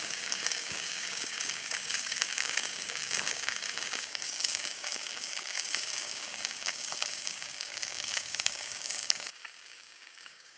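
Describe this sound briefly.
Trout frying in butter in a pan over campfire coals.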